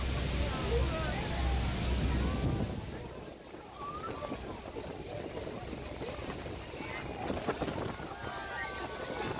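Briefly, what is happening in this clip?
Tour boat's engine running with a steady low hum under passengers' chatter.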